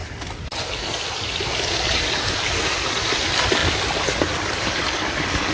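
Shallow mountain stream running over rocks: a steady rush of water that swells about half a second in and then holds steady.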